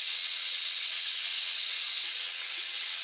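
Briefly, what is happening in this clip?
Small handheld heat gun blowing hot air onto a phone's cracked screen: a steady hiss of rushing air. It is warming the digitizer so it can be separated from the phone's body.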